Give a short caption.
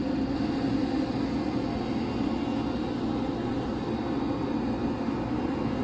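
Large boat engine running with a steady, loud drone and a rushing wash of noise over it.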